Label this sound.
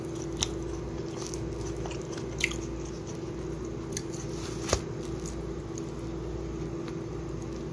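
hum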